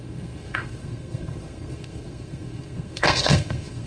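Mostly quiet, with a faint tick under a second in, then two sharp knocks of billiard balls about a quarter of a second apart near the end.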